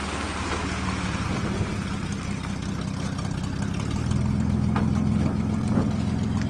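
1987 Dodge Dakota pickup's V6 engine idling steadily, a good runner, with a couple of short clicks about five and six seconds in as the driver's door opens.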